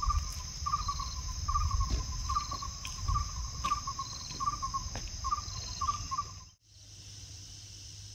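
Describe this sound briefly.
Insects, crickets or cicadas, making a steady high-pitched drone.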